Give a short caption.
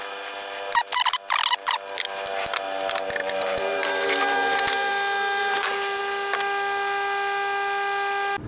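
Small clicks, taps and rustles of hands working a stranded mains wire and a small screw-on banana plug, with hand tools picked up and put down.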